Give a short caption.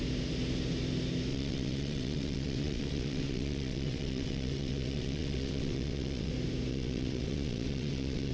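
Piston engine and propeller of a high-wing light aircraft, heard from inside the cabin: a steady, even drone in flight with a constant low hum and rushing air noise.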